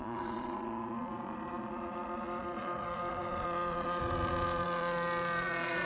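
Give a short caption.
Engines of several radio-controlled model warplanes, including 35cc gas-powered Spitfires, droning together overhead in flight.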